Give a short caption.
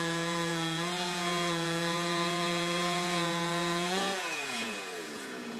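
Chainsaw mounted on a wheeled log-cutting cart running at high revs with a steady high engine note.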